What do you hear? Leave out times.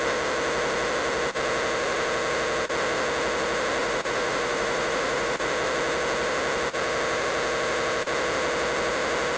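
A steady, dense wall of hum-like noise from the 'I'm Peppa Pig' voice clip layered over itself so many times that no words can be made out, broken by very brief dropouts.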